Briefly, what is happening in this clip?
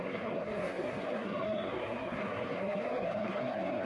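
NS VIRM double-deck electric train pulling away.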